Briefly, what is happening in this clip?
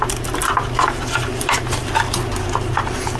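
A chip brush dabbing and scraping epoxy resin into reinforcing cloth inside a small RC boat hull.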